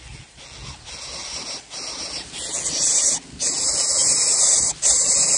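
Hissing that builds from about half a second in and is loudest over the last three seconds, with two brief breaks: a nestling bird hissing while it is fed.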